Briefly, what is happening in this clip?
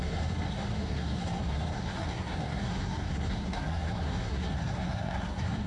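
Two drag-racing cars, a 1948 Ford Anglia panel truck and its opponent, idling loudly with a heavy low rumble at the starting line.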